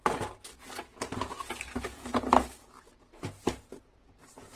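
Plastic DVD cases and a plastic sleeve being handled: irregular rustling with several sharp clacks of the cases, the loudest about two and a half seconds in.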